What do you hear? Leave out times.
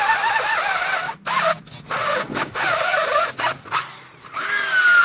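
Corded electric drill with a large wood bit boring into a thick wooden slab, its motor whine wobbling in pitch as it cuts. It starts suddenly and cuts out briefly several times before running again.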